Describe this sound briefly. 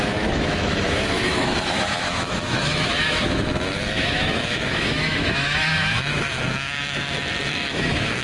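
Small off-road engines of youth mini quads, revving with the pitch rising and falling as the throttle opens and closes.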